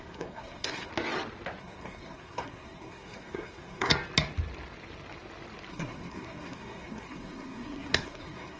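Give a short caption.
Metal spatula stirring and turning rice in a metal pot, in several scraping sweeps with a few sharp knocks against the pot, as the last of the cooking water dries off before the rice is covered for dum.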